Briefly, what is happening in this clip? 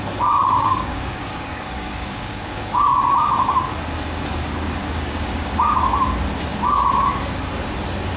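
Zebra dove (merbuk) cooing.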